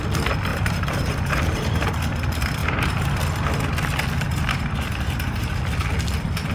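Footsteps walking on a concrete sidewalk, roughly two steps a second, over a steady low rumble.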